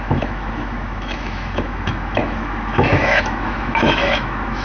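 Kitchen knife blade scraping across a wooden cutting board, sweeping diced onion into a bowl. A few light taps come in the first half, then several longer, louder scrapes from about halfway through.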